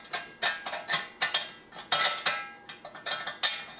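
Metal end ring being fitted and screwed onto the head of a metal meat grinder attachment: irregular metal-on-metal clicks and scrapes, about three a second, each with a short ringing.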